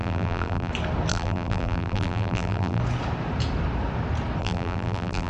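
Light, irregular clicks and ticks of chopsticks against each other and the dishes while eating, about two or three a second, over a steady low hum.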